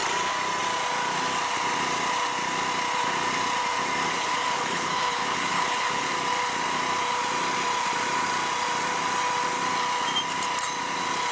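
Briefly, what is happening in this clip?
Small gasoline engine of a hydraulic log splitter running steadily, with a couple of brief knocks along the way.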